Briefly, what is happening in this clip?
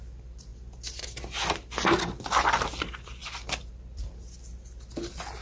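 Paper pages of a disc-bound planner being turned one after another.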